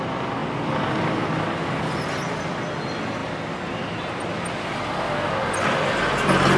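Outdoor city ambience: a steady wash of noise with a motor's low hum, which grows louder about five and a half seconds in.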